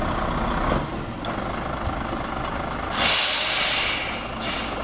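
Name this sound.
truck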